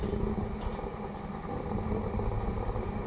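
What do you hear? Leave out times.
Wind buffeting the microphone as a steady, flickering low rumble, with a few faint clicks.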